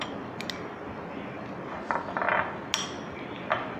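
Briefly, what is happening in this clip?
A few sharp clicks and clinks from a metal spoon in a glass bowl of filling.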